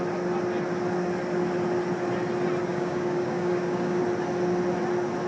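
Vertical wind tunnel of an indoor skydiving centre running at flying speed: a steady rush of air with a constant fan hum.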